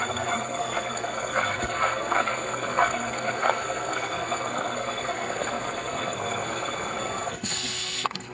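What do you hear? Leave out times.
Valve seat machine spinning a single-blade radius cutter in an exhaust valve seat of a cylinder head: a steady high whine over a rough chattering cut.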